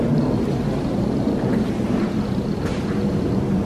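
Steady low background rumble with faint humming tones and no distinct single event.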